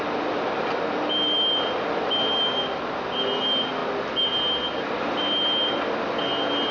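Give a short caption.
Compact track loader's engine running steadily as it pushes manure.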